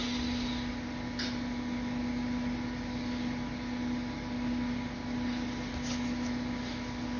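Steady low hum of a desktop computer running as Windows boots, with a few faint ticks.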